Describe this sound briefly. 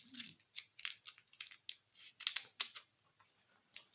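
Scissors snipping through the foil wrapper of a trading-card booster pack, with the crackle and crinkle of the foil pack being handled: clusters of short, sharp crackling snips with brief pauses between them.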